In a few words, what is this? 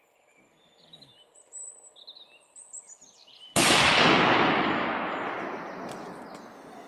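rifle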